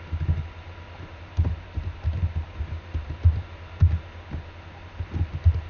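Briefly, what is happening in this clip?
Computer keyboard being typed on in short, dull keystrokes.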